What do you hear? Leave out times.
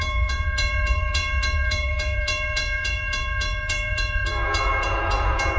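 Train sounds.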